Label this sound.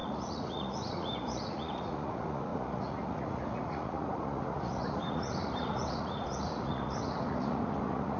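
bird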